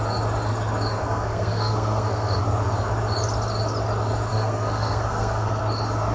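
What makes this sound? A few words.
cricket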